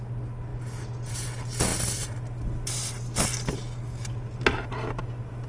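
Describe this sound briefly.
Cavity wax spray gun with a multi-nozzle hose wand firing hissing bursts of wax into a plastic tub.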